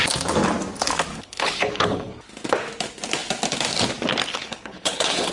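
Wooden boards and panels being pried and ripped off a welded steel-tube camper frame: an irregular run of cracks, snaps, creaks and knocks.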